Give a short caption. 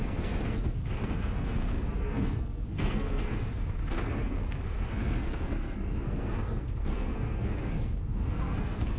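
Wind buffeting the microphone over the steady rumble of a Merida Big Trail 500 hardtail mountain bike's tyres rolling on a gravel and dirt trail. Scattered knocks and rattles come from the bike jolting over bumps.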